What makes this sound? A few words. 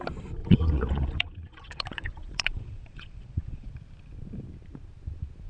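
air bubbles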